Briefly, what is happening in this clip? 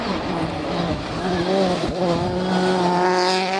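Rally car engine pulling hard at high revs.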